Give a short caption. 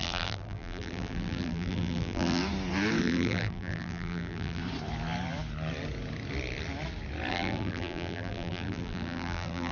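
Motocross dirt-bike engines revving up and down with the throttle, rising and falling in pitch again and again as the bikes ride the track and its jumps.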